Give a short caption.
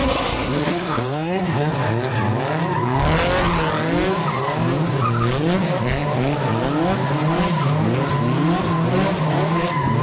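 Cars drifting: engines revving up and down over and over with tires squealing.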